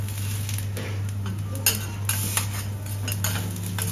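Metal utensils clinking and tapping in an irregular series of sharp clicks, over a steady low hum.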